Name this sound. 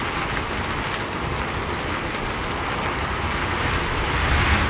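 rain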